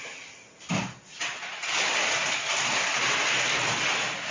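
A couple of short knocks about a second in, then a thin plastic TV cover rustling and crinkling steadily as it is lifted off the screen.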